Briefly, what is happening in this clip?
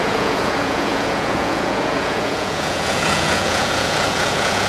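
Krone Big X 700 forage harvester's V8 diesel running steadily under load while chopping maize.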